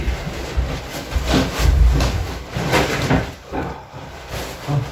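A person turning over on a folding massage table: a string of soft rustles and shifting creaks from the table and its paper cover.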